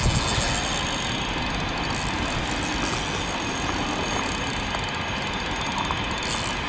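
Steady outdoor background noise, a low rumble with hiss, with a short low thump near the start.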